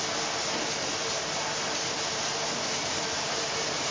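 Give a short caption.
Triple-expansion steam engine running in a steamship's engine room: a steady, loud mix of steam hiss and machinery noise.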